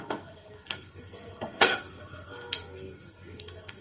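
Serving spoon clinking and scraping against a metal cooking pot and a bowl as curry is spooned out: several sharp knocks, the loudest about two seconds in.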